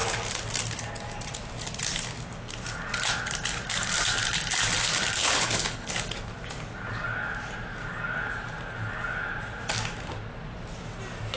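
Foil wrapper of a trading-card pack crinkling and tearing as it is pulled open by hand, in an irregular run of crackles that is busiest in the middle.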